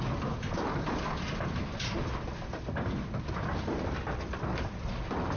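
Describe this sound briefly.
Calves shuffling and stamping in a steel stock trailer: hooves knocking on the wooden floorboards and bodies bumping the metal sides, a dense run of irregular knocks and thumps.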